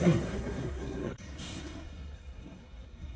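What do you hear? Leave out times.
GE 50-ton diesel switcher locomotive running as it moves cars slowly through the yard.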